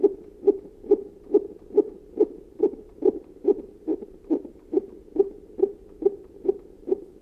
müllenhoffstr., birthplace - müllenhoffstr., birthplace, heartbeat
14.09.2008 23:30
heartbeat before birth